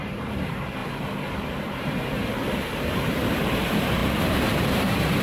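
Heavy farm machinery running and drawing closer, a dense engine-and-rushing noise that grows steadily louder.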